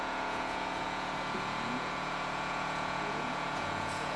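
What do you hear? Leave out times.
A machine running with a steady, unchanging hum.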